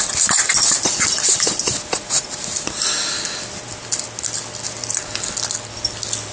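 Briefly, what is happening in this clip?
Dachshund chewing and gnawing at her own ear.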